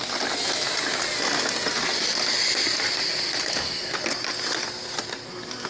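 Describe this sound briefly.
Handling noise: an irregular run of sharp plastic clicks over a crackling rustle, from toy packages being handled.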